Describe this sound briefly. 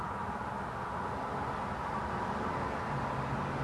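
Light road traffic.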